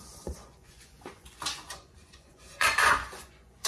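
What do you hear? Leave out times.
Metal kitchenware being handled.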